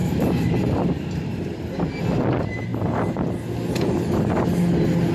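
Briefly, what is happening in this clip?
A fairground ride running, heard from on board one of its cars: a steady, loud rumble and rattle of the moving ride, with a few short knocks along the way.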